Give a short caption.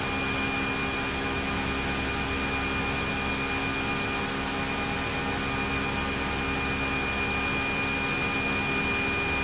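Airbus A320 flight deck noise in the initial climb after takeoff: a steady rush of airflow and engine noise with low steady hums and a thin high whine over it.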